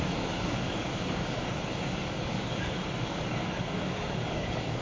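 Freight train of loaded car-carrier wagons rolling past and away, a steady rumble and rattle of wheels on the rails.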